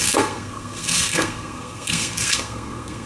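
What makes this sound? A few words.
knife chopping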